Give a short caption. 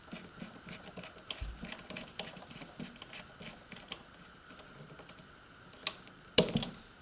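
Small screwdriver turning the screws of an RC jet boat's metal skid plate: a run of light clicks and scratches of the tool tip in the screw heads.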